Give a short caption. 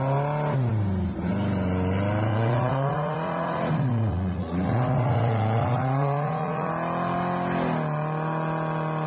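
Suzuki Jimny Katana 4x4's engine under load as it pulls through slippery mud.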